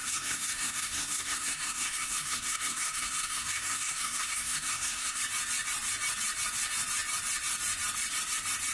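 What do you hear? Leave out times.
A hand brush scrubbed back and forth in fast, even strokes against the rusted rim of a motorcycle spoke wheel to clean off the rust.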